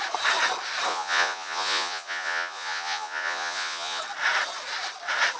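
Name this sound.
breathing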